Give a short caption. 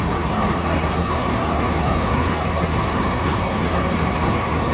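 Swaraj 744 FE tractor's three-cylinder diesel engine running under heavy load, hauling a loaded double-axle soil trolley hard enough to lift its front wheels.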